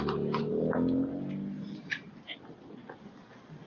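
Street traffic: a car engine hum fading away over the first couple of seconds, with a few light clicks and a brief high chirp about a second in.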